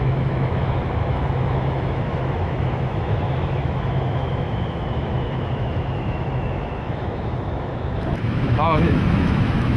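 Elevated electric metro train passing over steady city traffic noise, with a low hum and a faint high whine that slowly falls in pitch and fades. A man's exclamation comes in near the end.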